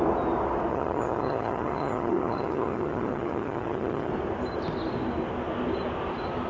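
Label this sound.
airplane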